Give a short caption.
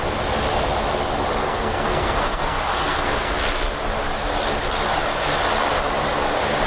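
Fairchild SA-227AT Expediter's twin Garrett TPE331 turboprops running at taxi power: a steady drone with propeller whine.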